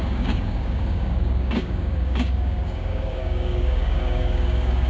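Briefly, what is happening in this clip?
Diesel train engine running with a steady, heavy low rumble, with scattered clicks and knocks over it.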